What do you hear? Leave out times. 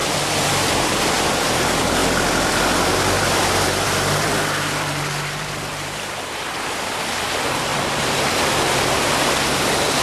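Four-wheel-drive engine working at low speed off-road.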